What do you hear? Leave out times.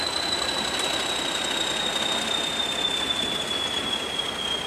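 Class 40 diesel locomotive 40106, with its English Electric 16-cylinder turbocharged engine, pulling a train past at close range. Its turbocharger gives the class's trademark 'whistler' whine, a high tone that climbs in pitch as the locomotive comes closer and sinks again as it moves away.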